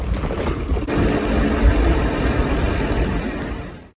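Wind rumbling on an outdoor microphone, an uneven low haze with no clear tone, changing character at an edit cut about a second in and fading out at the very end.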